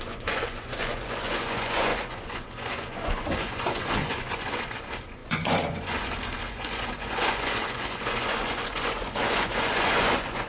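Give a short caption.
Plastic packaging crinkling and rustling continuously as it is handled and pulled off a puppet.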